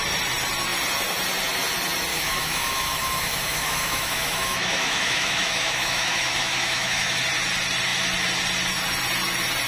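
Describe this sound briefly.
Sawmill vertical band saw running steadily while it saws a large red meranti log into boards: a continuous even noise with a low steady hum underneath.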